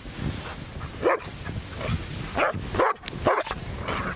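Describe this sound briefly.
Hovawart dog barking repeatedly.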